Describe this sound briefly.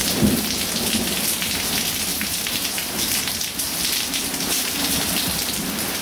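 Heavy rain falling with a steady hiss.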